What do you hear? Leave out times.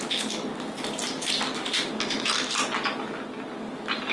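Plastic candy wrappers crinkling and rustling as they are unwrapped and handled.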